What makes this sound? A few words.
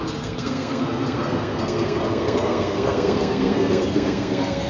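bird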